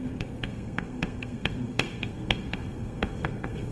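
Chalk tapping and scratching on a chalkboard during writing: a quick, irregular series of faint sharp clicks, the loudest about two seconds in.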